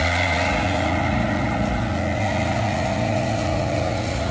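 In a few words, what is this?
truck engine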